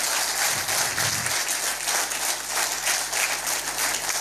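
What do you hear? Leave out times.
Audience applauding, many hands clapping at once.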